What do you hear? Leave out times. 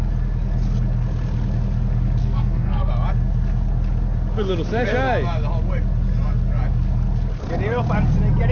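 Fishing charter boat's engine running with a steady, even low hum.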